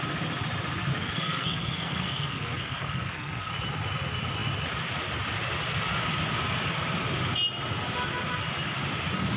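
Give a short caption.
Busy street traffic: motorbikes and auto-rickshaws running, with vehicle horns honking now and then.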